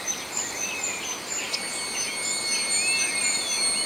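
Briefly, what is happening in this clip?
Insects trilling steadily on several high pitches, with repeated short chirps and a few bird calls.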